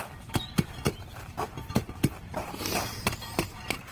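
Hand tamper with a 10 by 10 inch plate tapping down a pea gravel base in short runs of quick, sharp strikes, about three or four a second: a light once-over to compact the base. Twice between the runs there is a brief rustling noise.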